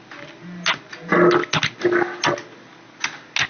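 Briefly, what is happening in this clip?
Typing on a computer keyboard.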